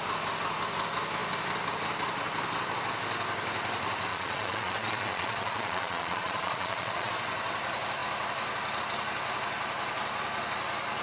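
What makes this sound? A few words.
motorcycle engine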